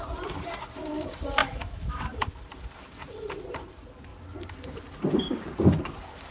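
A dove cooing, a few low calls in the second half, the loudest about five and a half seconds in. Sharp plastic clicks sound earlier as the steam iron's handle cover is pried apart.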